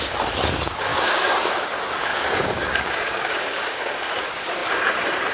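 Skis sliding over packed snow in a steady hiss, with wind buffeting the microphone in low rumbles now and then.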